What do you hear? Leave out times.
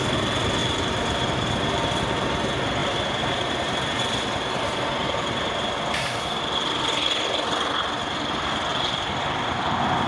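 A consist of diesel locomotives led by the ET23DM rebuild CSXT 1726 rolling past at close range.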